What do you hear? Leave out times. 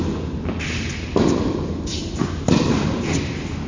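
Tennis rally on an indoor hard court.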